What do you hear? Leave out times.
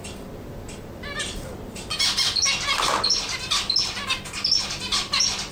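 Zebra finches calling with short, repeated nasal beeps in clusters, mixed with wing flutters and light clicks as the birds move about the cage.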